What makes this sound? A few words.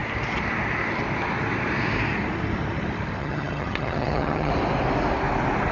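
wind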